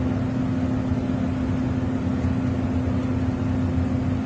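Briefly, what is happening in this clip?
A steady hum with one constant mid-low tone over a faint even hiss, without a break.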